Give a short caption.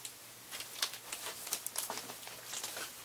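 A small plastic bag of loose parts being handled: irregular crinkling and rustling with light clicks of the pieces inside.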